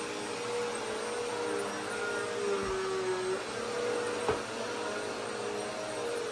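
Upright bagless vacuum cleaner running on carpet, its steady motor whine shifting slightly in pitch as it is pushed back and forth. A sharp knock about four and a half seconds in.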